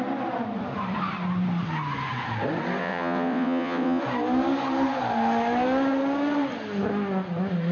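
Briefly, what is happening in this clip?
Ford Escort RS1600 rally car's four-cylinder engine driven at full throttle, its pitch climbing and dropping again and again through gear changes and braking.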